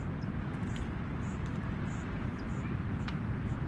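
Wind buffeting the microphone, a steady low rumble, with a faint high-pitched chirp repeating about every two-thirds of a second and a few light clicks.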